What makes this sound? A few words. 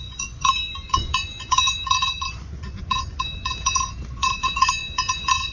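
goat bell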